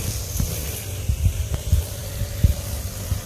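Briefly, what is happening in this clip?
Footsteps walking on a grassy path, irregular low thuds, over a steady high hiss.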